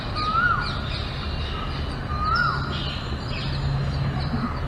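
Birds calling: a clear call that rises and then falls, twice about two seconds apart, over many quick high chirps.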